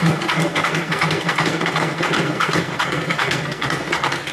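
Salad spinner spinning washed lettuce leaves to throw the water off: a steady whirring hum with rapid clicking, which cuts off near the end.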